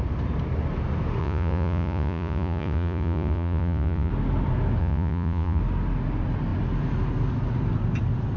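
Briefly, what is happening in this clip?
Steady road traffic passing on a busy street, a continuous low rumble of vehicle engines and tyres.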